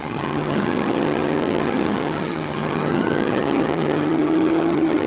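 White Xpeditor front-load garbage truck with an Amrep body, its diesel engine running loud and steady as it pulls away with the loader arms raised. A steady whine comes in near the end.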